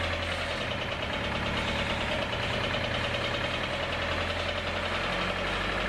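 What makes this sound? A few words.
car engine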